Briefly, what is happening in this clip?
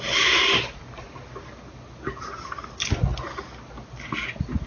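Mouth sounds of a man working a large wad of bubblegum and trying to blow bubbles.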